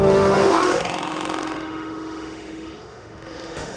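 A car accelerating past, its engine loudest in the first second and then fading as it pulls away. Another engine begins to rise near the end.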